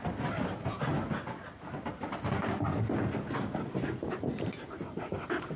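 Two young dogs, a bearded collie and a bearded collie–bobtail mix, play-wrestling up close: panting and scuffling, with irregular short knocks and rustles.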